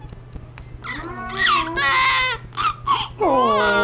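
Newborn baby crying during a diaper change: after a quieter first second, a string of high, wavering wails in short bursts, one after another.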